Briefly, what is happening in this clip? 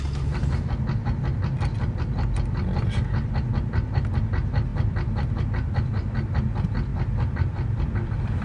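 BMW F31 335i's turbocharged straight-six running at low speed under a fast, even clacking that keeps pace with the wheels as the car is nursed along on a snapped rear half shaft with its welded differential.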